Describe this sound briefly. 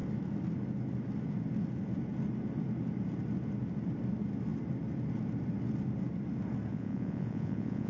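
Steady cabin noise of a Boeing 737-800 in the climb after takeoff, heard from a window seat behind the wing. The CFM56-7B engines and the rushing air make an even low rumble with a faint steady hum over it.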